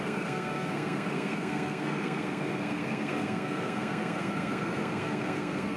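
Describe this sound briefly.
Large electric water pump sets running in a pump house.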